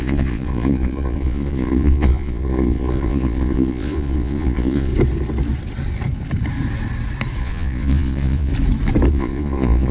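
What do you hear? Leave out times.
Steady low rumble of wind and riding on the microphone of a camera carried along on a cyclocross bike, with scattered sharp clicks and rattles.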